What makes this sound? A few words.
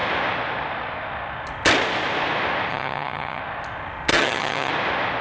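revolver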